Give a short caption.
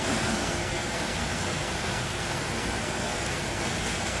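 Steady roar of an indoor inline hockey rink.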